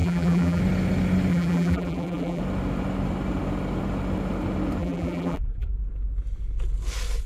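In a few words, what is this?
vehicle engine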